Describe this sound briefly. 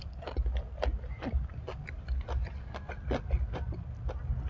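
Close-up mouth sounds of a person chewing and biting food.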